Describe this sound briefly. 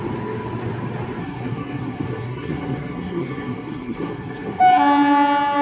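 Express train coaches rolling past on the rails.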